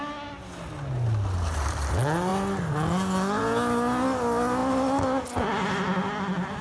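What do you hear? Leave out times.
Rally car engines at full throttle on a gravel stage. The pitch climbs and drops sharply again and again through gear changes and lifts. In the later part a lower, steadier engine note holds.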